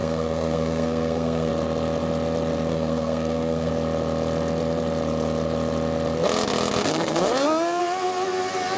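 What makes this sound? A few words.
motorcycle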